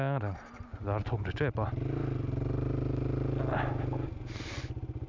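A Yamaha sport motorcycle's engine running at low revs as the bike rolls off slowly, steady at first and then settling into an even throb. A short hiss comes about four and a half seconds in.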